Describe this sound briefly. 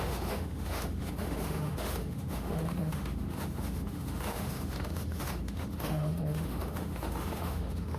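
Plastic treat bags and snack wrappers crinkling and rustling as they are handled and sorted, over a steady low hum.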